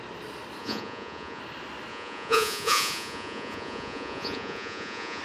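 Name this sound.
fire engine siren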